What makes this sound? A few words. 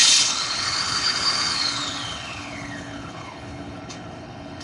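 metal knocks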